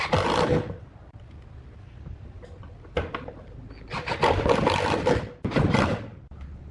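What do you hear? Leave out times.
A run of about eleven sharp knocks.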